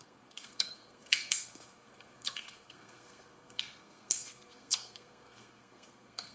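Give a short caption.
Seafood shells being cracked and snapped open while eating: about a dozen short, sharp cracks at irregular intervals.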